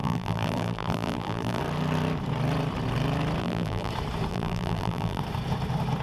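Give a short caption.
Racing lawn mower's modified Predator 670cc V-twin engine under hard throttle.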